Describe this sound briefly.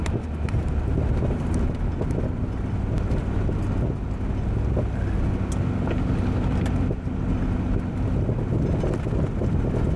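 Inside the cab of a 1998 Jeep Grand Cherokee 5.9, its 5.9-litre V8 running with a low, steady hum while driving slowly over a rough sandy track. Scattered knocks and rattles come from the body and suspension over the bumps.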